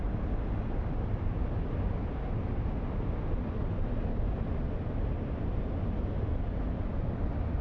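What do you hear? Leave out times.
Steady, loud rushing noise of Jog Falls, many broad streams of the Sharavati river plunging in heavy flow, strongest at the low end and unchanging throughout.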